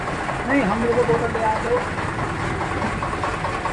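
Single-cylinder stationary diesel engine with heavy flywheels running steadily with a rapid, even beat, powering an oil expeller press.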